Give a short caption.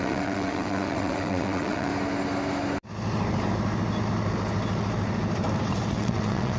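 Heavy diesel construction machines running one after another.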